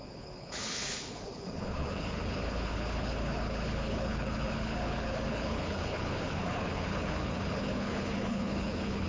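Stockholm Metro C6 subway train: a short hiss of compressed air about half a second in, then a low rumble of motors and wheels that builds over the next couple of seconds and runs on steadily as the train gets under way.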